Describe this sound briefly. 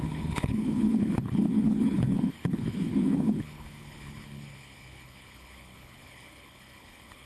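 Motorboat engine running steadily underway, a low drone with wind and water noise.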